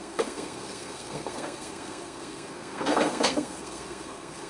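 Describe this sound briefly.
Dishes and a pan knocking against each other as they are handled at the kitchen sink: two light knocks.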